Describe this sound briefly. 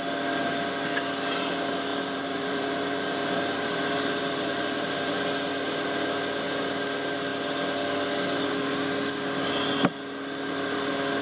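Vacuum running steadily as it hoovers up honeybees.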